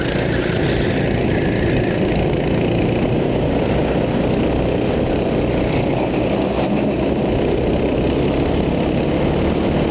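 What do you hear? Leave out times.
Racing kart engine running hard under load, heard through a helmet-mounted camera. The sound is loud and steady.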